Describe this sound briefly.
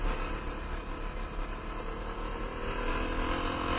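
Dirt bike's engine running under way on a gravel road, heard from the bike with steady wind and road rumble.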